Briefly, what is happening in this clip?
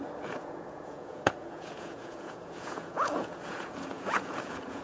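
Zipper on a Black Diamond Jetforce Tour 26L avalanche airbag pack being pulled shut in three short strokes, closing the pack over the refolded airbag.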